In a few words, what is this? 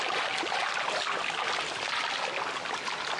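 wading footsteps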